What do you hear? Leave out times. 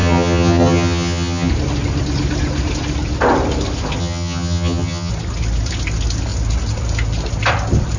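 A steady low hum with a faint background hiss, broken by a few sharp knocks or clicks, about four in all.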